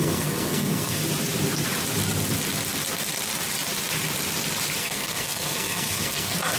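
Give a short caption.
Ginger sizzling in hot oil in a wok as a spatula stirs it.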